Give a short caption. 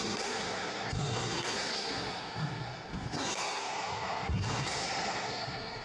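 Squash rally.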